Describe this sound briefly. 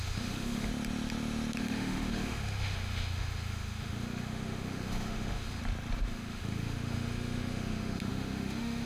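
Yamaha Cygnus scooter's single-cylinder engine idling at a light.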